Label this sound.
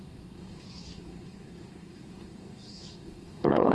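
bird, wind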